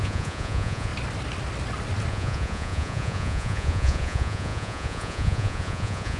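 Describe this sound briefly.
Thunderstorm.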